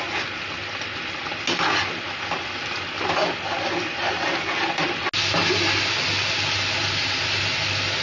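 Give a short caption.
Chicken and potato curry sizzling and simmering in a wide pan, with a spoon knocking and scraping against the pan now and then as the masala is stirred in.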